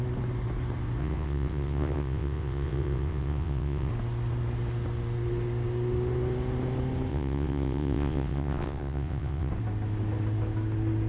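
Suzuki GSX-R1000 inline-four with an Akrapovic full exhaust under way, its engine note climbing slowly as the bike gathers speed. The note dips and breaks briefly about eight seconds in, then climbs again.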